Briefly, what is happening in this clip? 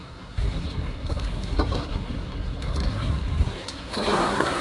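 Canoe on the water: intermittent sloshing, knocks and rustling as it is boarded and paddled through dead brush.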